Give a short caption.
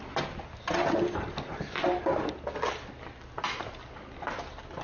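Footsteps crunching and knocking over a debris-strewn wooden floor, with scattered irregular clatters.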